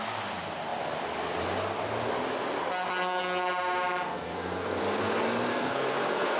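Dakar rally truck's large diesel engine pulling away from the start and accelerating up the hill toward the listener, its pitch rising near the end. A horn blows one steady note for about a second and a half, about two and a half seconds in.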